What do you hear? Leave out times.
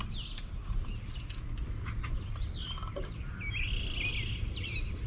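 Birds chirping and calling over a steady low rumble of open-air ambience.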